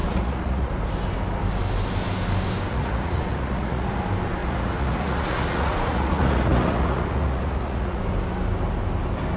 although the site was active the area was rather quiet. not too much noise at all. it's an area with many small restaurants, people come here after work to relax in bars. seems nobody is bothered by the working machines.